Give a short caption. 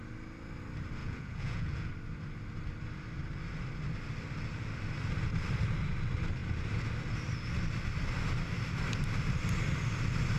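Motorcycle ridden on the highway, heard from the rider's helmet.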